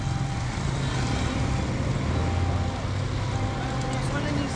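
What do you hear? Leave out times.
Steady low rumble of a motor vehicle engine running close by, with people talking over it.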